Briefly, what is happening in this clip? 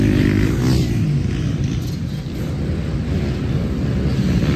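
Dirt bikes riding past one after another, each engine revving up and falling away as it passes close by, with more bikes running behind.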